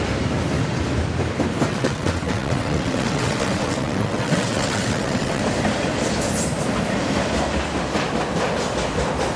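Norfolk Southern intermodal freight train of double-stack container well cars and trailer-carrying flatcars rolling past at close range: a loud, steady rumble of steel wheels on rail with repeated clicks as the wheels pass over the track.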